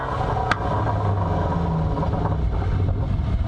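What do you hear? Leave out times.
Straight-piped, stage 1-tuned BMW 1 Series exhaust, the engine free-revved while the car stands still.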